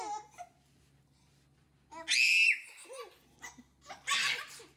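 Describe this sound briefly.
Babies laughing in repeated bursts.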